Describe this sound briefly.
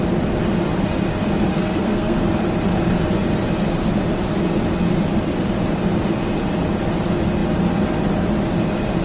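Steady mechanical drone: an even hiss with a few constant whining tones, unchanging throughout.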